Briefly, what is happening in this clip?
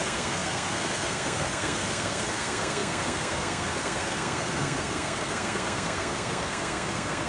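Shrimp in chili sauce and oil sizzling steadily on a hot iron griddle.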